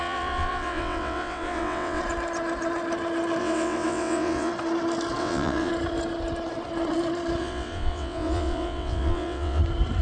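Electric motor and gearbox of a scale RC crawler truck giving a steady whine as it crawls slowly over rocks and tree roots.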